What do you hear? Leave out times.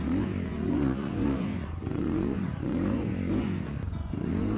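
Motorcycle engine revving up and down.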